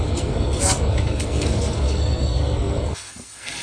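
A steady low rumble that cuts off abruptly about three seconds in, followed by a single sharp click near the end.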